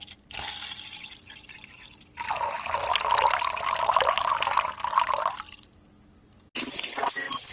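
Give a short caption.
Water poured from a plastic water bottle into a plastic cup: two short pours.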